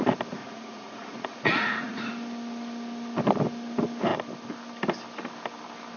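Computer keyboard keys clicking in short clusters of keystrokes over a steady low electrical hum, with a brief hiss about a second in.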